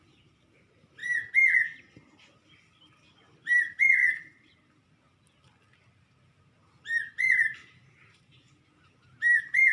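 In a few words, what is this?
bird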